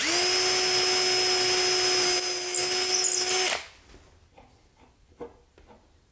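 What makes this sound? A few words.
cordless drill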